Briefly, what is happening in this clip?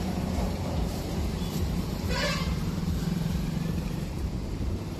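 An engine runs steadily with a low rumble.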